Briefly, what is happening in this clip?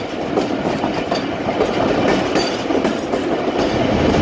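Passenger train coach running on the track, its wheels clicking over the rail joints, heard from the open coach doorway.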